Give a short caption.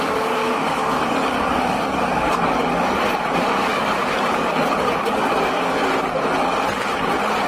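Six-cylinder speedway sedan engine heard from inside the cockpit, running continuously with its revs slowly rising and falling.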